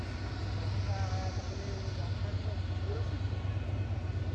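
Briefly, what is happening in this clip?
A diesel locomotive engine idling with a steady deep hum, with people's voices in the background.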